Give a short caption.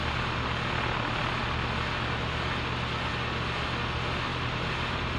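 A compressor running continuously: a steady low motor hum under an even rushing noise, with no change in pitch or level.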